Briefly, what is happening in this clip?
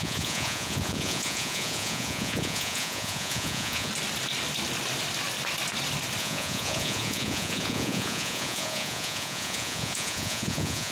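Small hailstones falling with rain onto a paved street: a dense, steady patter thick with many sharp little ticks of stones striking the pavers.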